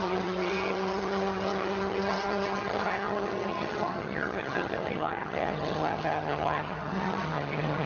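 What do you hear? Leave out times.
Several stock-car engines racing around a dirt oval at once, their pitch rising and falling as the cars circle the track.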